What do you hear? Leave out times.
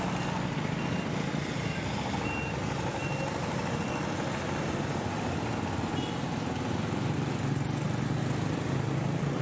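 Street traffic with the engines of a lorry, a small farm tractor-trailer and motorcycles running and passing.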